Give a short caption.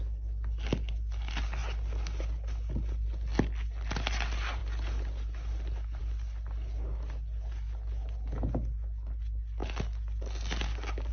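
Hands crushing and crumbling soft gym chalk chunks coated in corn starch and holi powder: continuous soft crunching and crackling of the breaking chalk and squeezed powder.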